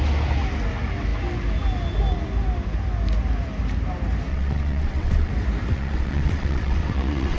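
Road traffic passing, a steady low rumble of cars going by. Through the first half a repeating falling tone sounds about twice a second.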